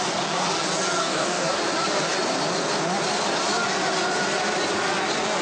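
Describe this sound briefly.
Several two-stroke motocross bikes racing on a supercross track, their engines revving and falling over one another in a steady, continuous din.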